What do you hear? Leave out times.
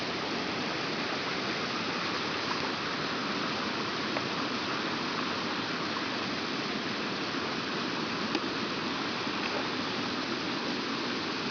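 Flowing water rushing steadily, with a couple of brief clicks.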